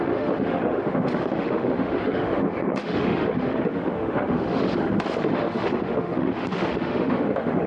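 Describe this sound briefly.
Fireworks going off all over a city.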